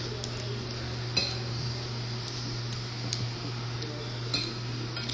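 Utensils clinking against dishes at the table: a handful of sharp, scattered clinks, the loudest about one and a half seconds in, over a steady low hum.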